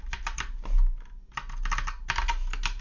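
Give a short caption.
Typing on a computer keyboard in quick bursts of keystrokes, heard close to the microphone.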